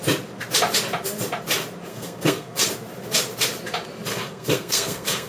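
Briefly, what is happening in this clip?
Irregular, typewriter-like clicking.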